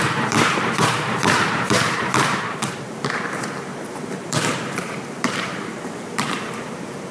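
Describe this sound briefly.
Basketball dribbled on an indoor court floor: a fast run of bounces.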